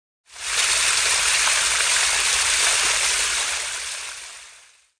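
A steady rushing noise like running or spraying water, starting suddenly about half a second in and fading out over its last second and a half.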